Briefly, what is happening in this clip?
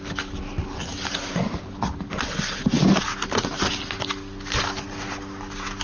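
Sheet of A5 copy paper rustling and crinkling in irregular bursts as a paper airplane is folded by hand and its creases pressed flat against a tabletop, with small clicks from the pressing.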